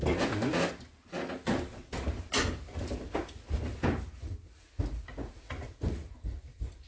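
Irregular knocks and thumps on wooden boards: a person getting up from a low table on a wooden porch and walking off, growing fainter near the end.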